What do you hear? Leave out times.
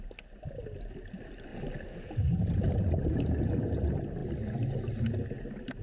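Underwater water noise at the camera.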